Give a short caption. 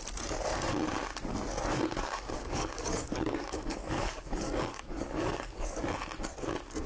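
Close-up eating sounds: a person biting into and chewing a frosty white-and-blue layered ice cake, in a dense run of crisp crunches.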